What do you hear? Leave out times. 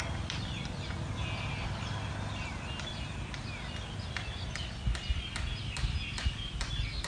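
Small birds chirping and calling over a steady low wind rumble on the microphone.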